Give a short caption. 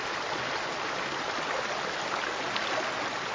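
Fast-flowing creek water rushing through a small pool, picked up by a camera sitting underwater: a steady, even rushing hiss.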